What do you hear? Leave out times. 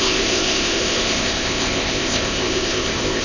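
Food sizzling in a hot frying pan.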